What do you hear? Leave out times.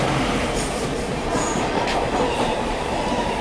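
Passenger train running on the rails: a steady rumble of wheels and coaches with a few knocks.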